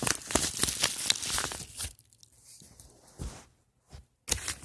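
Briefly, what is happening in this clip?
A yellow padded paper mailer envelope being torn open by hand, with dense crackling and crinkling of the paper.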